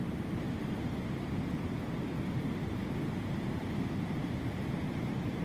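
Sea washing against rocks: a steady low rumble of surf with no separate wave crashes.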